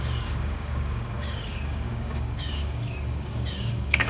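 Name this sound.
animal call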